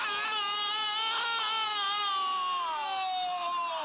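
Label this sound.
crowd and commentator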